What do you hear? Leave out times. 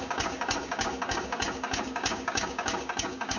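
Vintage single-cylinder hot-bulb (testa calda) tractor engine idling, its exhaust beating in a rapid, even rhythm.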